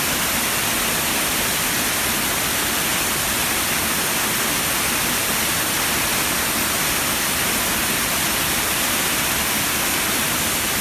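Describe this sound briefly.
Iguaçu Falls: massive cascades of water plunging into the churning river below, a loud, steady, unbroken rush of falling water.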